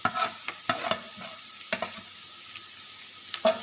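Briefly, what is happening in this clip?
Steel slotted spatula stirring flattened rice into fried potatoes in a kadai: irregular scrapes and clinks against the pan over a faint steady sizzle.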